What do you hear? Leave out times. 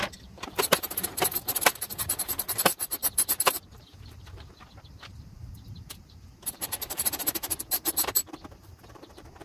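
Metal hand tools working on a scooter's front end, heard as three bursts of quick metallic clicking and rattling.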